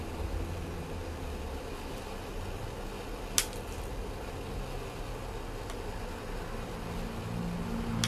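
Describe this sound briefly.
Hand propane torch burning with a steady hiss and low rumble, with several sharp metallic clinks as copper pieces are shifted in a metal dish.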